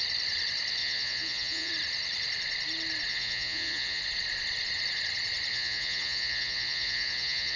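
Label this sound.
insects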